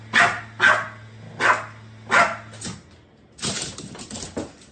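A Boston terrier barking four times, short sharp barks evenly spaced over about two and a half seconds. After a brief pause, a quick run of light clicks and taps follows.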